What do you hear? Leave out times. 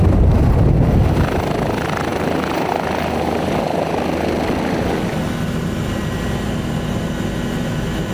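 Bell OH-58D Kiowa Warrior helicopter running.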